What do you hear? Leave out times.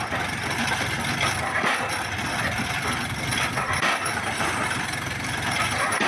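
Small drop-hammer pile-driving rig.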